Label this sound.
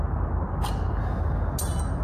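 sway bar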